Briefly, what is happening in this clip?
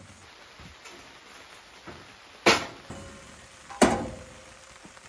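Metal knocks and clanks of an aluminium pot against the steel grate of a Coleman camp stove.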